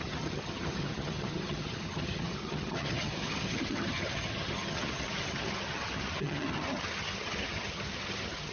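Mountain bike rolling down a wet dirt forest trail: an even rushing noise of tyres and air over the microphone. A few short low calls sound through it, the loudest a falling one a little past halfway.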